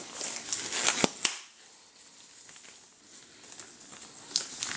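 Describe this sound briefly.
Latex gloves being pulled onto the hands: rubbery rustling and stretching.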